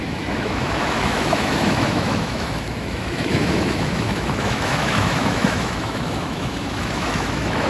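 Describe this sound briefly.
Ocean waves breaking and washing onto the beach.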